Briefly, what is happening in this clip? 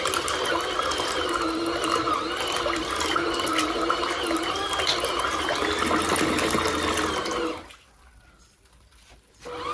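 Mini turbine washing machine churning water and small laundry in a bucket: water sloshing and swirling steadily over a faint motor hum.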